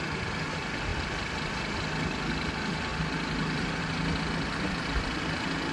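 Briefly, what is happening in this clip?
Motorcycle engine running steadily while riding.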